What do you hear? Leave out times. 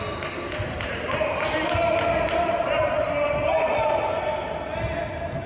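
Ball bouncing on a hardwood basketball court during live play, among shouting and chatter from players, benches and spectators, echoing in a large gymnasium.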